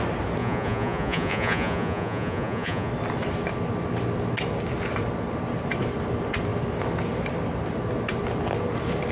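Metal shovel blade digging into dry, clumpy soil, giving sharp scrapes and clicks every second or two at irregular intervals.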